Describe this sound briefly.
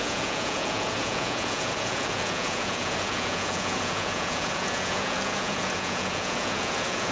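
Heavy diesel construction machinery (excavator and dump trucks) running steadily, with a low hum under a broad noisy din.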